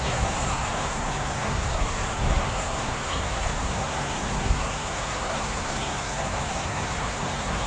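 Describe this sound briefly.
Steady hiss of light rain, with faint scattered ticks.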